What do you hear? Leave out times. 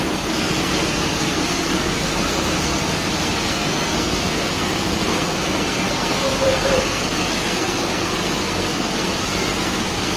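Steady rush of water as a hose jet washes down a sand pile and a suction pipe draws off the sand-water slurry.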